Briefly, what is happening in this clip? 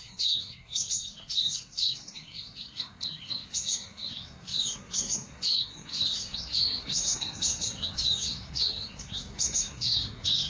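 Caged Horsfield's bush lark (branjangan, parva race) singing non-stop: a rapid, busy stream of short, high chirping notes with hardly a pause.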